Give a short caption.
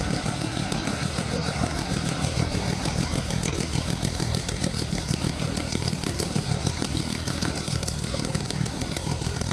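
Homemade 60 cc three-cylinder model engine, built after a large ship's diesel, running steadily at a fast even beat.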